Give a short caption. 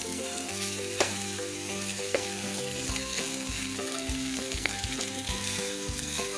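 Chow mein noodles, chicken and vegetables sizzling in a hot pan as they are stirred and tossed with a wooden spatula, with occasional light knocks of the spatula against the pan.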